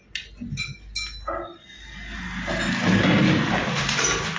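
Metal parts of a railway point machine's friction clutch being handled: a few light clinks, then a longer scraping noise that swells and fades as a part that has not seated is worked into place.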